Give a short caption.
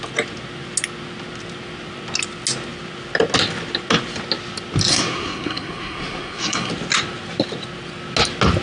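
Irregular light clicks and knocks of the white plastic front bezel of a first-generation Intel iMac being handled and turned over in the hands.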